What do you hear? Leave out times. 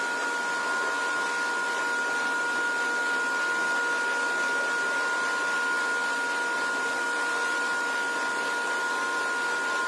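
Motor of a carpet-cleaning machine running steadily with a high whine over an airy hiss.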